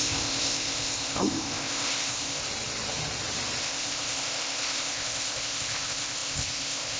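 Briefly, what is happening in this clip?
Steady hiss and sizzle of jaggery water being poured into a hot iron wok of flour browned in oil, the syrup boiling up into steam as it hits the pan.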